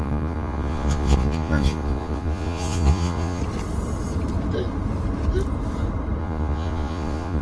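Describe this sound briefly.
Steady low rumble inside a parked car's cabin.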